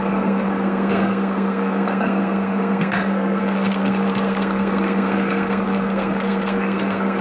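Wire whisk stirring flour into cake batter in a glass bowl: soft scraping with a few faint clinks of the whisk against the glass, over a steady low hum.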